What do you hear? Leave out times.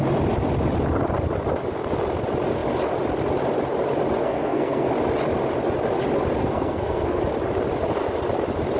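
A large engine droning steadily, with a noisy rush over it.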